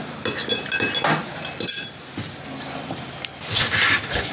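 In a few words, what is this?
electric kettle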